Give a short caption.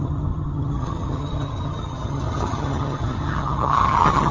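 Steady low rumble of road and engine noise heard from inside a moving car through a dashcam.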